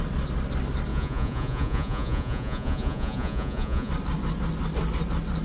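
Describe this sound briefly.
Heavy diesel engine running.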